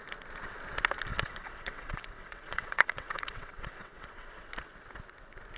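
Bicycle rolling fast down a dirt forest track: tyres crunching over the gravel with a stream of rattles and knocks over the bumps, a sharp knock about three seconds in, and wind hiss.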